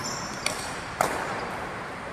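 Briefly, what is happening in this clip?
Badminton shuttlecock struck by rackets in a rally.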